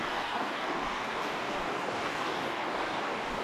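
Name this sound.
river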